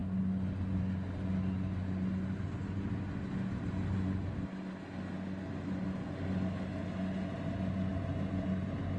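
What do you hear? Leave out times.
Kubota DC70 rice combine harvester's diesel engine running steadily while harvesting, with a constant low hum.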